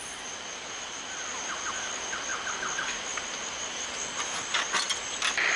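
Rainforest ambience: a steady high insect drone, with a quick run of short bird chirps about one and a half seconds in. A few sharp clicks come near the end.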